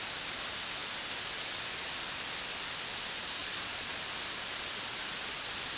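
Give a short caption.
Korean launch vehicle's 7-ton-class kerosene–liquid-oxygen third-stage rocket engine firing steadily on a test stand during a long-duration hot-fire test: a loud, even hissing noise with most of its energy in the high end and no change in level.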